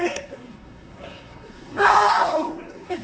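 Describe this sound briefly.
A couple of harsh coughs among voices, the throat reacting to the heat of a super-hot pepper-coated peanut.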